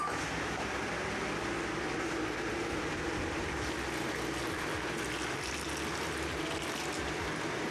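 Jaggery syrup boiling in a pan on the stove, a steady bubbling hiss; the syrup is at the stage where a drop forms a ball in water, ready for the flour.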